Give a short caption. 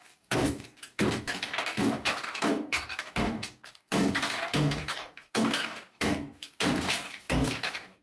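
Hammer smashing ceramic tiles on the wall and tiled surround of a bathtub.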